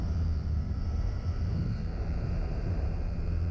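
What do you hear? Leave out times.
Small sport motorcycle's engine running steadily at road speed, heard from on the bike over rushing air and road noise.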